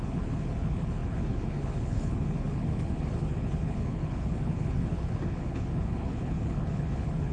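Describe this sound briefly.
Boeing 787-9 passenger cabin in flight: a steady drone of engine and airflow noise, heaviest in the low rumble, with faint steady tones above it.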